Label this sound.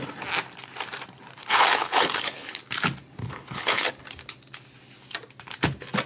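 card pack wrapper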